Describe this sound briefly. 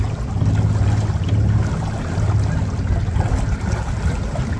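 Small boat motor running steadily at low speed as the boat moves along, a low even hum over the wash of water.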